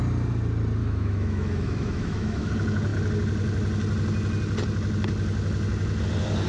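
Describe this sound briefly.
ATV engine running steadily, its revs rising and falling now and then.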